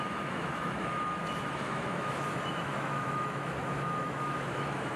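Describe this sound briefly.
Car assembly plant floor noise.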